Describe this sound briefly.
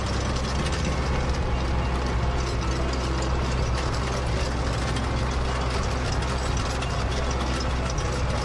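Kubota SL41 tractor's diesel engine running steadily as it pulls a Kubota UZK300 levee plastering machine, whose rotor churns and packs soil along a rice paddy levee.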